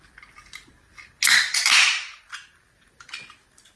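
Ring-pull of an aluminium iced-tea can being opened: a sharp crack about one and a half seconds in, a second snap right after, then a short hiss of escaping gas that fades within half a second.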